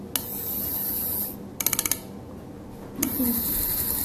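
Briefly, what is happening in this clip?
Small N scale locomotive motor running under PWM power in three bursts of a high, scratchy whirr that start and stop abruptly.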